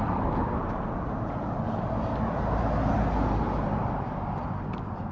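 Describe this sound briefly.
A road vehicle passing.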